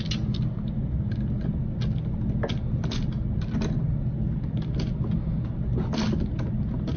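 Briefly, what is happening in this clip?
Scattered small clicks and taps from the plastic parts of an iRobot Roomba i7 robot vacuum being handled and picked at with a tool.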